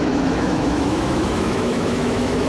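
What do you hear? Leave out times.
A pack of NASCAR race trucks with V8 engines passes at speed, a loud, steady mass of engine noise.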